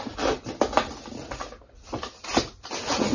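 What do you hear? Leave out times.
Tape being peeled off a cardboard box: a run of short scratchy rips and rustles.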